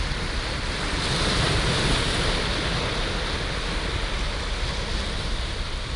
溪口, 淡水區, New Taipei City - the waves
On the coast, The sound of the waves